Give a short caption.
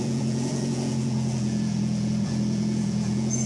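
Turbocharged Toyota Celica ZZT231's 2ZZ-GE 1.8-litre four-cylinder engine idling steadily, heard from inside the cabin.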